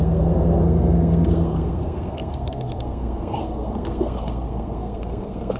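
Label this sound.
kayak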